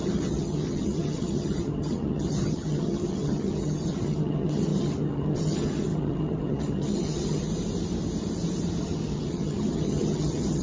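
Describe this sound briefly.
Compressed-air hiss of a gravity-feed automotive paint spray gun applying metallic paint, over the steady rush of spray-booth ventilation.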